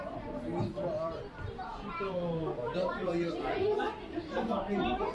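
Chatter of a crowd of people waiting in a queue: many overlapping voices talking at once, children's voices among them, none clear enough to follow.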